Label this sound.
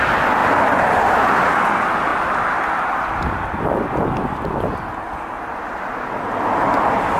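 ambient noise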